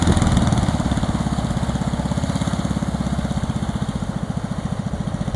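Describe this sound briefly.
Jet canoe's small engine running with a fast, even pulse.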